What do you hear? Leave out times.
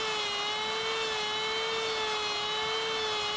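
Handheld electric rotary tool with a sphere burr grinding into wood, a steady high-speed whine. The pitch dips briefly over and over as the burr bites into the wood.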